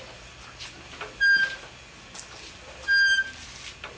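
The loading handwheel and screw of a beam-bending test machine squeak twice as the wheel is turned, each squeak short and even in pitch, about a second and a half apart. Faint clicks of the mechanism can be heard between them.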